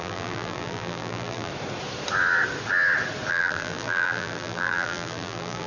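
A crow cawing five times in quick succession, starting a little over one and a half seconds in.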